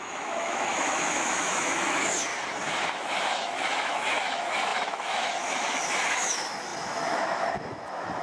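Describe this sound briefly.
East Midlands Trains HST passing through at speed. A high whine drops in pitch as each power car goes by.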